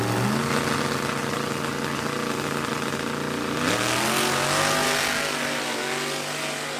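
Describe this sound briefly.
Drag-racing pickup truck's engine at full throttle, launching down the strip. The engine pitch climbs in two steps, and the sound fades as the truck pulls away.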